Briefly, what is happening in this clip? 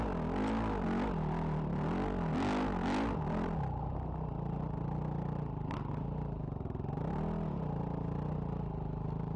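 Dirt bike engine heard from a camera mounted on the bike, revving up and down as it rides a muddy trail, with sharp clacks from the bike over the ground.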